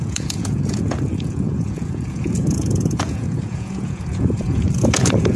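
Mountain bike ridden on its back wheel along a tarmac path: the tyre's steady low rolling rumble, with scattered sharp clicks and crackles, getting louder near the end.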